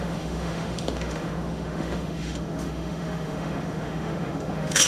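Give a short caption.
A low steady hum with a faint scraping, rustling texture.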